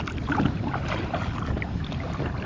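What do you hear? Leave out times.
Water splashing and lapping against a plastic kayak's hull as it is paddled, in small irregular splashes.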